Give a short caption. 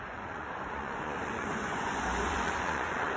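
A car driving past on the street.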